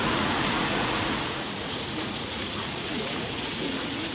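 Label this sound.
ambient noise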